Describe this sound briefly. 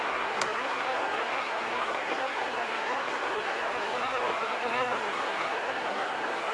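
Steady rushing of flowing water from a stream or river, an even hiss at constant level, with a couple of faint ticks.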